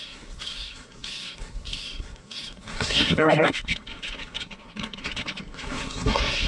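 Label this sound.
fly line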